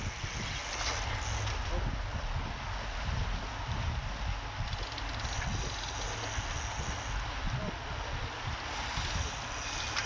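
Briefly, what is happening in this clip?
Wind rumbling on the microphone of an action camera mounted on a road bike riding in a group, with tyre and road noise from the bunch underneath.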